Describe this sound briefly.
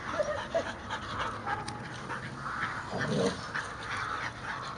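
Belgian Shepherd dogs (a Groenendael and a Tervueren) making dog sounds as they play, in short irregular bursts.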